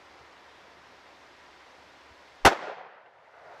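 A single rifle shot about two and a half seconds in: one sharp crack with a short fading tail. It is a test shot to check that a rifle which misfired now fires.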